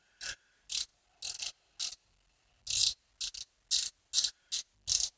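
Plastic twist-up lip crayon being turned in the fingers, its twist mechanism giving short ratchet-like clicks, about two a second in uneven groups.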